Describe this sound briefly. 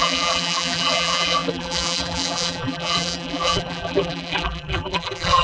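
Dishes being washed by hand at a kitchen sink: repeated rubbing, scraping strokes.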